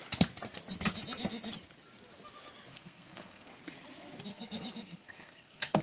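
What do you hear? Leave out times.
Livestock bleating a few times.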